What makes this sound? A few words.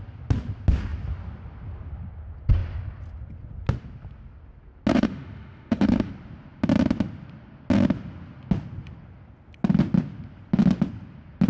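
fireworks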